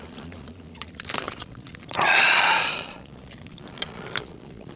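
Steady low hum with a few sharp clicks and a rushing, rattling sound lasting about a second, about one and a half seconds in, as fishing tackle is handled on a boat.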